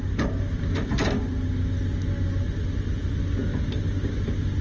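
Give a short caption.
Caterpillar 320D L hydraulic excavator's diesel engine running steadily with a low hum while the machine digs.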